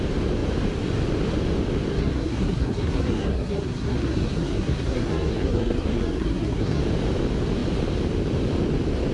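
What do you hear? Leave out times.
Rushing air of wingsuit flight buffeting the camera's microphone.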